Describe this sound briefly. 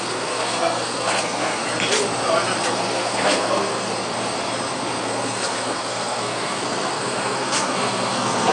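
Steady hum and hiss of a small shop's interior, broken by a few light clicks and knocks.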